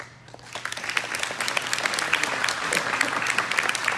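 Audience applause: clapping starts about half a second in and quickly builds to steady applause.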